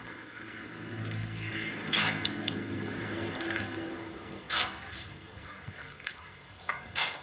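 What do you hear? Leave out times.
Steel ladle scooping thin rasam out of a pot and pouring it into a glass bowl: liquid dripping and splashing, with several sharp clinks of the ladle against the pot and bowl.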